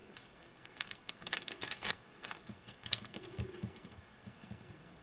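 Clear adhesive tape being handled and pressed down onto a tabletop with the fingertips to hold a doubled macrame cord in place: a string of light, irregular clicks and crackles, busiest in the first half.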